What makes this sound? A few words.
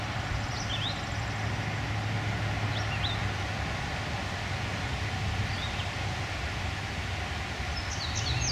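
outdoor ambience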